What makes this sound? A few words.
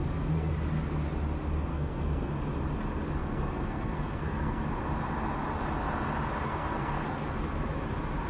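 car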